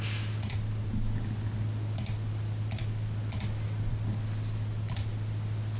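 About six short, sharp computer mouse clicks, unevenly spaced, over a faint steady low hum.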